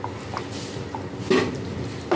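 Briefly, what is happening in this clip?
Tamarind water poured into a pot of curry.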